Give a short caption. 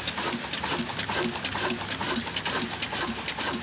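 Old black Ruston Hornsby-type stationary diesel engine running steadily.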